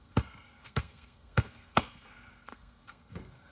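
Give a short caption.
Basketball dribbled on a concrete driveway.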